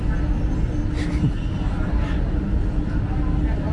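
Airport departure-lounge ambience: a steady low rumble with a faint constant hum and distant voices.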